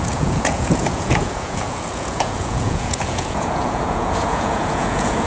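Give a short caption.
Cyclocross bikes passing close on a muddy descent.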